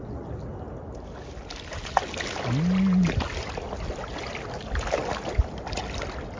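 Lake water splashing at the shoreline as a hooked trout thrashes in the shallows, with a brief low voice sound rising and falling about two and a half seconds in.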